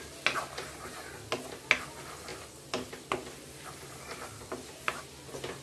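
A spatula stirring and scraping ivy gourd masala in a metal kadai, about a dozen short scrapes at uneven intervals, over a faint sizzle of the cooking oil.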